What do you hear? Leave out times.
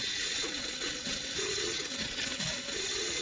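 CNC router's trim-router spindle running at a high, steady whine over a steady hiss as it cuts a circular tabletop out of a glued-up wood panel.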